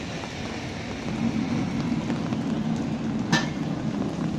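Heavy rain falling steadily on a street, with one sharp knock about three and a half seconds in.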